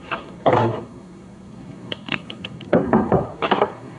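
A telephone handset set down on its cradle with a thunk, then a quick series of knocks on a door near the end.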